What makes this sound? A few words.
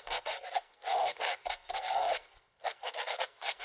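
pen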